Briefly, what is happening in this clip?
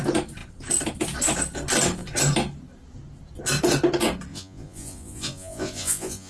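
Chrome shower column and mixer being handled and pressed onto the wall outlets: three bunches of quick metal clicks and knocks.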